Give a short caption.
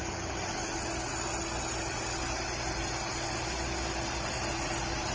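Steady machine hum from an AXXAIR automatic orbital TIG welding system at work on a stainless sanitary tube.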